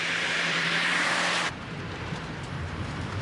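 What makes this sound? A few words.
aircraft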